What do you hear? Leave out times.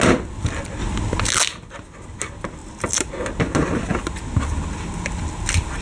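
Clear sticky tape being handled and pressed around the ends of two plastic toy trams: crinkling and scattered sharp clicks and taps of plastic and tape.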